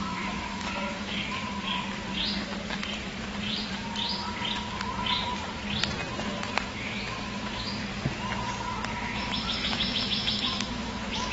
桃米里, Puli Township, Nantou County - bamboo forest
Birds called, bamboo forest
Zoom H2n MS+XY
Puli Township, Nantou County, Taiwan, 6 May 2016